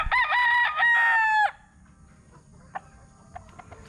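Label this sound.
rooster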